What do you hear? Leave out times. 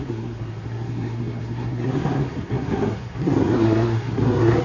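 Kawasaki Ninja 300's 300 cc parallel-twin engine running on a cold start through an aftermarket slip-on exhaust, blipped repeatedly to around 3,000–4,000 rpm.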